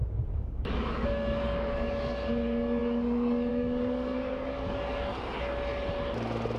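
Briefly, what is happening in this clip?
Medical helicopter running with its rotor turning: a steady turbine and rotor drone.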